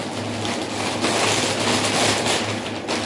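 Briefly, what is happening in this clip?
Plastic mailer bag and packaged t-shirts rustling and crinkling as they are handled and unpacked.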